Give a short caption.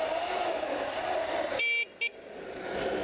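Surron Light Bee electric dirt bike's tyres squealing on tarmac as it drifts through turns, the pitch wavering.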